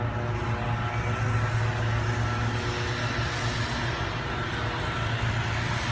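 A motor vehicle running: a steady low hum with several steady tones above it, and a rushing hiss that swells in the middle.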